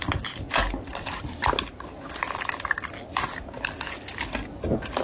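Soft, fluffy pink slime being squished and stretched by hand, giving irregular sticky crackles and little pops, a few of them louder.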